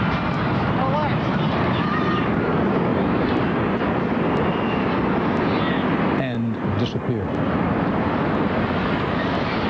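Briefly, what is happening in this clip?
A steady loud roar from the North Tower of the World Trade Center collapsing, recorded on a street-level camcorder.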